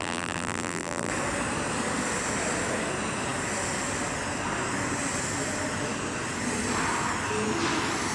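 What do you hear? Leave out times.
Steady machine-like noise of spray polyurethane foam being applied with a hose-fed spray gun.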